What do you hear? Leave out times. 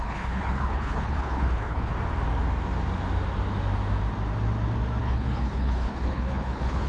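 Road traffic at an intersection: cars passing.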